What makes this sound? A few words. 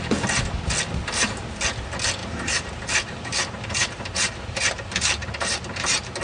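ratchet wrench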